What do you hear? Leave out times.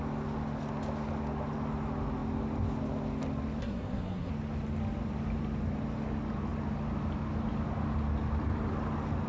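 Steady low hum.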